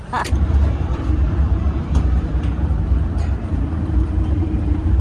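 Steady low electric hum of a handheld tire grooving iron as it cuts tread into a dirt-track sprint car tire, starting just after a few spoken words.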